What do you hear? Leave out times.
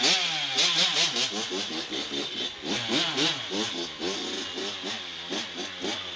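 Kawasaki KX105 supermini dirt bike's two-stroke engine, loud and close.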